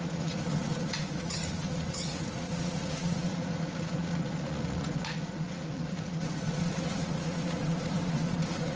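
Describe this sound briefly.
Rice being stir-fried in a wok: a steady sizzle with the metal spatula scraping and tossing the rice against the pan, and now and then a sharp click of the spatula on the wok. A steady low hum runs underneath.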